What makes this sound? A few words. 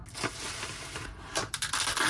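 cling film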